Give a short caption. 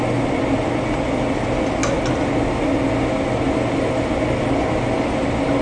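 Steady drone of boiler-room machinery running, with a handful of sharp metal clinks as a black iron pipe nipple is threaded by hand into a feed water tank's float valve fitting.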